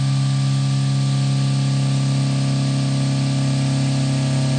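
Kennametal HARVI I TE end mill slotting 316 stainless steel at full engagement in a CNC mill, a loud steady pitched hum of several tones over a constant hiss.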